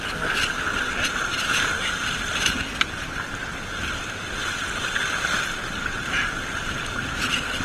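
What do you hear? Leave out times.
Water rushing and splashing along the side of a moving sportfishing boat, churned white around a blue marlin held at the hull, with a steady boat noise underneath and a few faint clicks.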